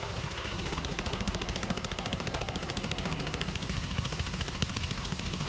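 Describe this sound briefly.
A small engine running steadily with a rapid, even beat.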